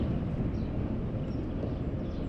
tram line 1+2 u-turn here. spring sunday morning ambience in front of marine academy. sounds of the harbour in the background
Tallinn, Estonia